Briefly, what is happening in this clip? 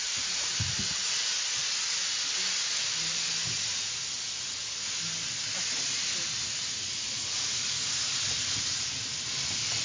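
Loud steady hiss of steam escaping from a narrow-gauge steam locomotive, over the low running noise of the train.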